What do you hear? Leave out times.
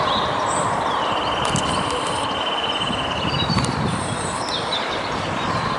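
Outdoor ambience.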